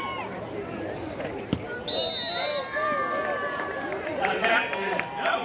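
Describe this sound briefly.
Spectators at a high school football game talking and shouting.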